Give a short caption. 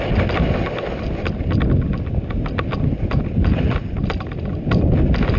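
Wind buffeting a GoPro action camera's microphone while skiing downhill, mixed with the skis scraping over snow.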